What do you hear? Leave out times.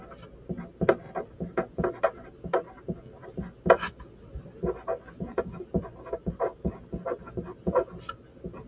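Pen writing on paper: faint, irregular scratching strokes and small taps as words are written out by hand.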